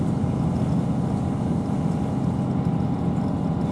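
Steady low rumble inside the passenger saloon of a Class 158 diesel multiple unit running at speed: underfloor diesel engine and wheels on the rails, with a faint steady high tone above.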